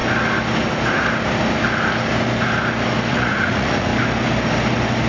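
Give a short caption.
Tracked demolition excavator's diesel engine and hydraulics running steadily under load.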